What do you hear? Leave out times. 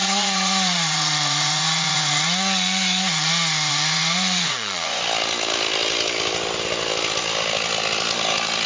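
Two-stroke chainsaw at full throttle cutting into the base of a beech trunk. The engine note sags and recovers over and over as the chain bites into the wood, with a couple of short easings in the cut.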